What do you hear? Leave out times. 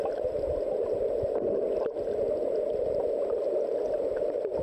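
Muffled underwater noise picked up by a camera in a waterproof housing: a steady hum with irregular low thumps and surges of moving water.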